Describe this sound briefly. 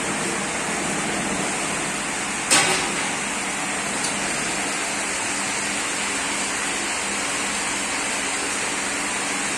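Lit gas burners of a commercial three-burner range (Chinese wok and Indian burners) running with open flames, a steady rushing hiss of burning gas.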